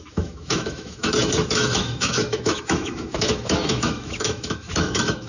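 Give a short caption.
Metal hand tool scraping and clicking on a mounting bolt under the oven as the bolt is worked loose to free the igniter.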